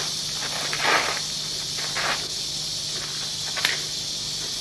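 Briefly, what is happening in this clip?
A martial artist's feet scuffing and stepping on paved ground.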